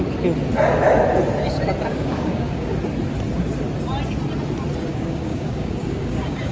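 Crowd murmur and general noise in a large hall, with a short louder burst about a second in.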